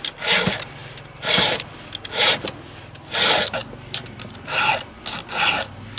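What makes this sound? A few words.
scraping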